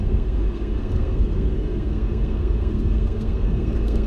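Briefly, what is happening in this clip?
Off-road vehicle driving over a rough dirt track.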